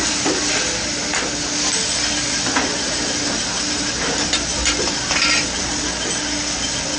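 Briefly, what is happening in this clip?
Chicken, steak and vegetables sizzling on a hot flat-top steel griddle, with a metal spatula and fork clicking and scraping against the steel a few times.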